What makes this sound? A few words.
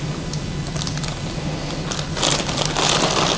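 plastic bag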